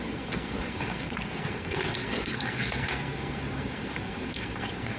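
Hands picking snails out of shallow muddy paddy water: a few small sharp clicks and wet sounds, about two seconds in and twice more around three seconds, over a low background hiss.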